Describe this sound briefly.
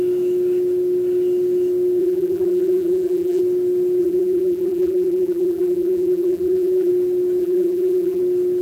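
A steady, unbroken hum on one pure tone.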